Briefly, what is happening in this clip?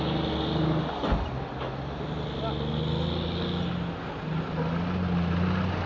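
Heavy trucks running close by as they pull through a roadblock, a dense steady engine and road noise, with low voices talking over it during the first two thirds.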